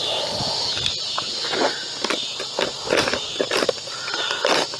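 Irregular rustles and crinkles from an opened plastic seed bag being handled, mixed with footsteps in grass, the loudest crackle a little past three seconds in. A steady high insect drone runs underneath.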